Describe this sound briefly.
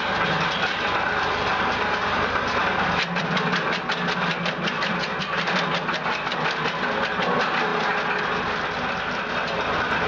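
Homemade tractor-driven wood chipper running and chopping branches fed into its hopper, a dense, fast clatter over the steady running of the tractor engine. This is the first test of the unfinished chipper.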